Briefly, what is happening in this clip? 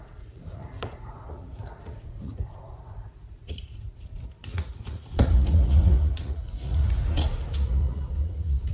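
Light clicks and snaps of small plastic Rubik's cube pieces being picked up and pressed together by hand.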